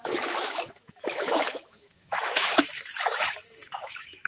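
Shallow, muddy stream water splashing in several short, uneven bursts.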